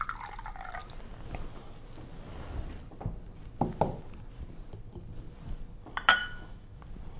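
Wine poured from a small glass cruet into a chalice for about a second and a half, its pitch falling as it runs. Then come a couple of knocks as the glass cruet is set down on the altar, and near the end a sharp glass clink.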